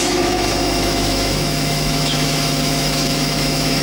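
A steady low electrical hum with hiss, several even tones held together, a lower tone joining in about one and a half seconds in. The echo of a shout dies away at the very start, and there is a faint tick about two seconds in.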